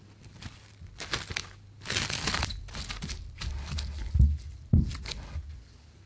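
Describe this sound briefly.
Close-miked food-prep handling sounds.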